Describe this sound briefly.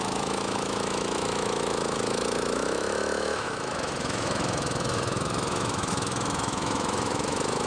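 Small engine of a converted riding lawn mower running hard as it ploughs through mud.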